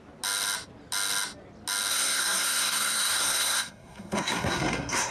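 Electric doorbell buzzer rung three times: two short buzzes, then one held for about two seconds. Near the end, the clatter of the front door being unlocked and opened.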